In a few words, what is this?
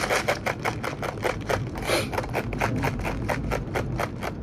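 airsoft magazine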